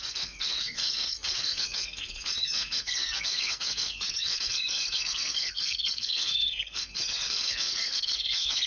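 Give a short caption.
A dense, noisy chorus of agitated sooty-headed bulbul (kutilang) calls mixed with the chatter of many small birds, made as a bird lure.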